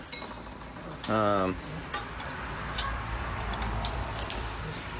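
A brief hum from the man about a second in, then a few faint light clicks of the mower engine's governor spring and linkage wire being worked loose by hand, over a low rumble.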